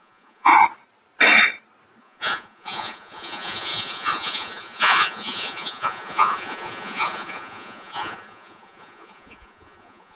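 A few knocks of crockery on the counter, then a metal spatula scraping and clattering against a wok as food is stirred for about five seconds.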